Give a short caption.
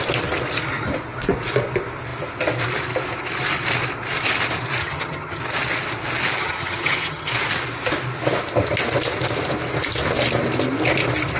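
Raw mutton being washed under a running tap: water pouring and splashing into a sink, with irregular clicks and knocks throughout.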